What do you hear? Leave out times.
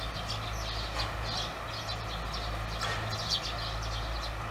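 Barn swallows giving faint, scattered short chirps, a few louder ones now and then, over a steady low hum.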